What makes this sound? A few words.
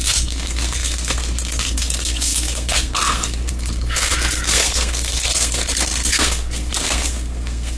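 foil wrapper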